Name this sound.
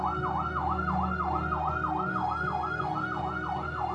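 siren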